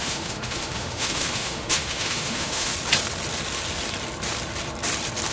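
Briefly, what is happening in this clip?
Aluminium foil crinkling and rustling as hands fold and crimp it around a rack of ribs, with a few sharper crackles.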